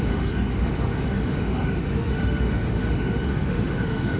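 A steady, loud low rumble with a few faint steady hums above it.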